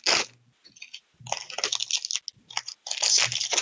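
Trading card packs and cards being handled: plastic wrappers crinkling and cards rustling in the hands, in three crackly bursts, the last near the end.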